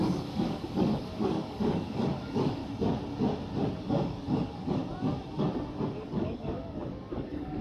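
Steam locomotive pulling away with a train, its exhaust beating regularly about two and a half times a second over a steady hiss of steam, easing a little toward the end.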